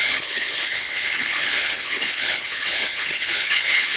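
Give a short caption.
Angle grinder running with a steady high whine and grinding hiss as it works the welded steel motor bracket.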